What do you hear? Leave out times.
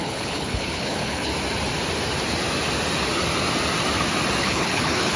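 Water rushing steadily over a small man-made dam, a dense even roar that slowly grows louder.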